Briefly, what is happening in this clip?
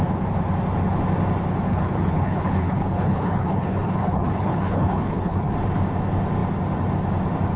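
Hino PA-KR234J1 route bus's diesel engine running steadily, heard from inside the passenger cabin.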